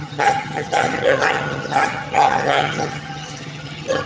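Dogs barking: a rapid run of short barks through the first three seconds, then two more near the end.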